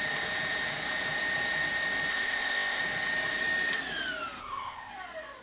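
Electric stand mixer running at speed, beating a thin batter with a steady high whine. About three and a half seconds in it is switched off, and the motor's whine falls steadily in pitch and fades as it spins down.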